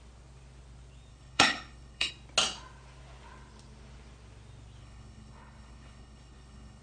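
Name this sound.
glassware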